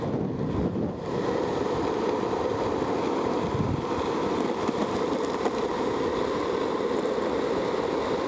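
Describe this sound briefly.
Loud, steady road noise while moving along the asphalt: wheels rolling on the road surface and wind rushing over the microphone.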